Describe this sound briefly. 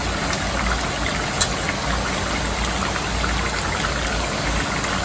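Mutton sizzling in hot ghee in a steel karahi, a steady frying hiss, with a few faint ticks as tomatoes are dropped into the pan.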